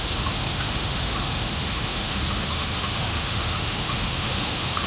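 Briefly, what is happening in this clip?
Steady background hiss.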